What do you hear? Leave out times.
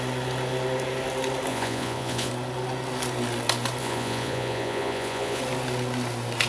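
Corded electric lawn mower running steadily as it is pushed through grass, its motor hum wavering a little with the load.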